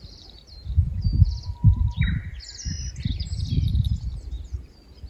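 Spring birdsong: several small wild birds singing with short, repeated high notes. A Japanese bush warbler (uguisu) is among them, with one call that holds a low whistle and then breaks into higher notes about two seconds in.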